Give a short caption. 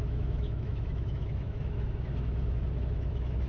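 Semi truck's diesel engine and road noise heard inside the cab while cruising on the highway: a steady low drone that holds even throughout.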